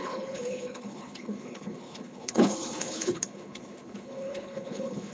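Car interior noise: a steady engine hum, with a brief, louder buzzy sound about two and a half seconds in.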